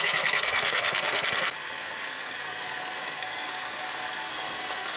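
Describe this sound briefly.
Small engine of a walk-behind tractor (motoblock) running steadily while it works a potato digger.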